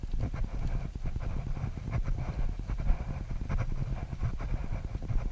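Footsteps climbing stone steps close to a body-worn camera: a steady rhythm of steps over a dense low rumble and knocking from the camera's movement.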